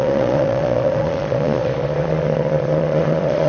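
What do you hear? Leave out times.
MAN Lion's City CNG city bus heard from on board: the natural-gas engine and ZF automatic gearbox running under way, with whining tones that slowly rise and fall in pitch as the bus speeds up and slows.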